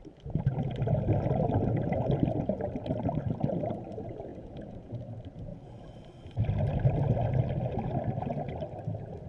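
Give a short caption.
A scuba diver breathing through a regulator underwater.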